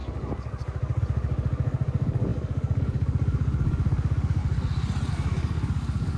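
Royal Enfield Classic 350's single-cylinder engine running at low speed, its exhaust giving a steady, even beat of low pulses.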